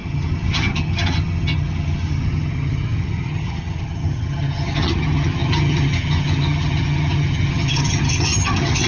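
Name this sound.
excavator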